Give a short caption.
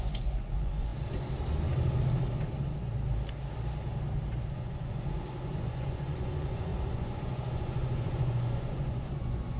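Truck engine and road noise heard from inside the cab while driving slowly, a steady low rumble.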